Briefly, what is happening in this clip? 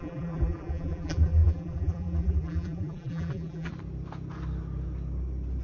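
A truck's diesel engine idling with a steady low hum, with scattered metallic clinks and knocks of tools and wheel parts as a tyre is changed.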